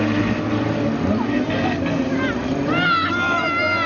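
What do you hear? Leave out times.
Engines of several small hatchback race cars revving and labouring on a muddy dirt track, their pitch rising and falling as the drivers work the throttle.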